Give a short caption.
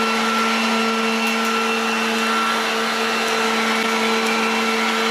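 Garden Gear 1800 W electric push vacuum and blower running steadily: a constant motor hum and whine over rushing air, held at one pitch throughout as it is pushed back and forth over artificial grass.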